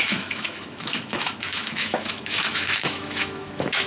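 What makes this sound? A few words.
paper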